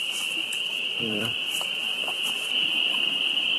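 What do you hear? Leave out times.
Chorus of spring peepers.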